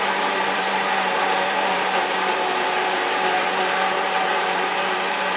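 Kenwood countertop blender motor running steadily at speed, grinding a frozen blueberry shake with milk.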